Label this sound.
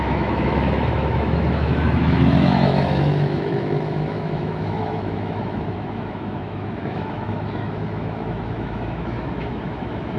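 bus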